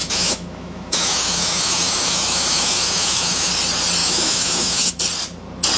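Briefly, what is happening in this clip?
Compressed-air undercoating spray gun with a long wand spraying Fluid Film rust inhibitor.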